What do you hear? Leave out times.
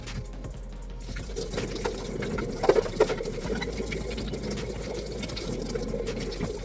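Tap water running steadily, with a few sharp clinks.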